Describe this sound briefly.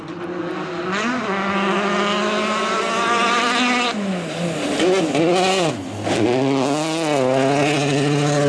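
Rally cars on a gravel stage, their engines revving hard, rising in pitch and dropping back at each gear change. Several cars are heard in turn, with sudden cuts between them.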